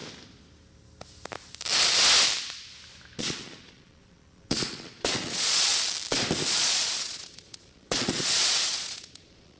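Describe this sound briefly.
AAH Fireworks 'Magic' 500-gram aerial repeater cake firing shot after shot, about a dozen in all.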